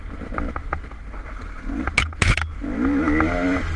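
Off-road dirt bike engine running and revving over rough trail, with a constant low rumble of wind on the microphone. Several sharp knocks and clatter come from the bike hitting bumps and branches striking past; the loudest are about two and two and a half seconds in, and one comes near the end as brush sweeps across the camera.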